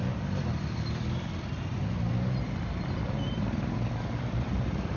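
Road traffic on a busy street: motorcycle and car engines running steadily together as a continuous low rumble.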